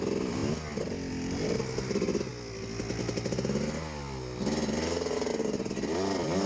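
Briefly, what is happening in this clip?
A trials motorcycle engine blipped and revved up and down over and over as the bike crawls over loose rock, with occasional clattering.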